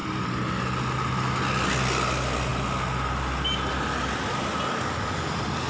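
Highway traffic: cars and vans driving past close by, engine hum and tyre noise swelling as a vehicle goes by about one to three seconds in, then easing off.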